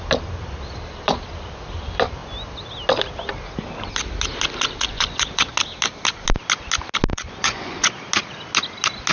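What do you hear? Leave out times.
Hatchet chopping and splitting kindling on a wooden block.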